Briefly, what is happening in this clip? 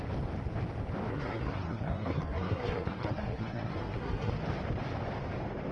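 Steady rush of wind over the microphone of a moving motorcycle, mixed with engine and road noise.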